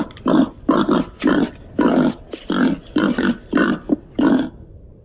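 Babirusa calling with a rapid series of about a dozen short grunts, roughly two a second, that stop about four and a half seconds in.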